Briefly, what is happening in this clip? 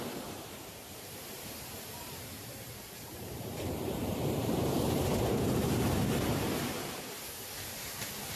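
Waves breaking and washing up onto a sandy beach.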